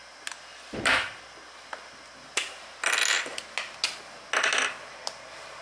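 Plastic felt-tip pens and their caps handled on a desk: a series of sharp clicks and knocks, with two short rattling clatters in the middle, as pens are uncapped, capped and set down.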